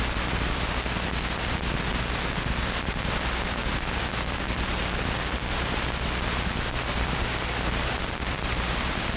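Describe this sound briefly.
Steady hiss with a low hum and scattered faint clicks and crackles: the background noise of an old optical film soundtrack.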